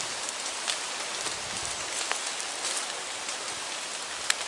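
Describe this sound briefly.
Steady rain falling on forest foliage, with many scattered sharp drop ticks.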